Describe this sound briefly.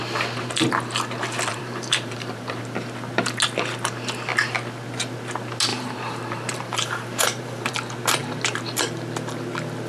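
Close-up chewing and crunching of dehydrated okra chips.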